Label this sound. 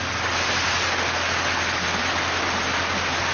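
concrete chute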